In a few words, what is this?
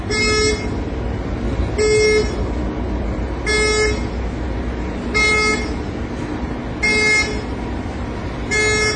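alarm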